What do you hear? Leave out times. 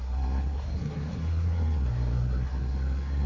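A motor vehicle engine running close by over a low traffic rumble.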